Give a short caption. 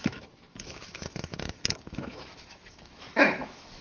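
Bulldog puppies making small animal sounds as they move about, with a few sharp clicks and knocks scattered through.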